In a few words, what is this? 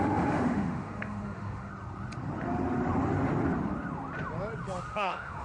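siren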